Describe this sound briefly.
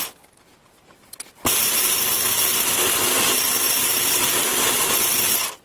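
A few light clicks of hands handling tooling.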